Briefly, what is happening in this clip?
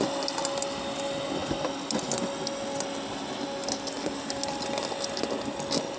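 Underwater sound with a steady machine-like hum and whine.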